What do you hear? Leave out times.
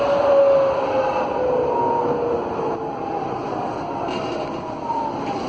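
Interior sound of a GT8N low-floor tram with its original GTO traction inverter and AC traction motors: a whine in several tones that glides down in pitch over steady wheel-on-rail rolling noise, as the tram slows.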